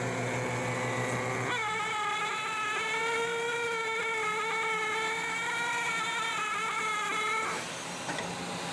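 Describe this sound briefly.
Industrial strip-line machinery with an induction heating unit running during post-weld annealing of steel strip: a steady loud hum with held whining tones.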